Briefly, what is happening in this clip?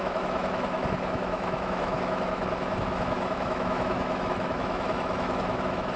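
Steady, unchanging hum of running machinery, engine-like, with a few held tones and no distinct impacts.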